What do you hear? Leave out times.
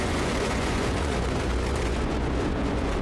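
Legends race car's motorcycle engine running hard under racing load, heard from inside the cockpit. It is loud throughout, its pitch rising and falling again and again as the car accelerates and lifts through the laps.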